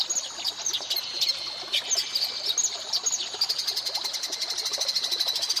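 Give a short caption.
Songbird singing continuously.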